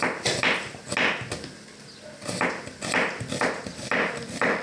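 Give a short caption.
Chef's knife slicing and chopping a red onion on a wooden cutting board: quick runs of sharp knocks as the blade hits the board, with short pauses between runs.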